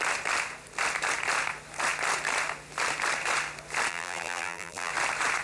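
Large crowd clapping in unison in a steady rhythm, a burst of claps about once a second.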